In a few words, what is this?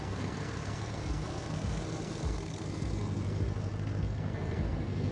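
tractor engine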